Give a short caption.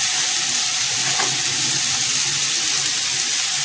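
Sliced champignon mushrooms frying in butter in a pan under a layer of grated cheese: a soft, steady sizzle.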